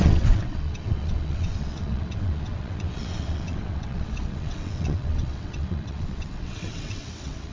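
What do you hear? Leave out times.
Road and engine noise inside a moving van's cabin, a steady low rumble.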